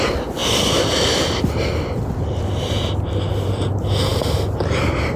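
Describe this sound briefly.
A dog sniffing and snorting with its nose pushed into snow.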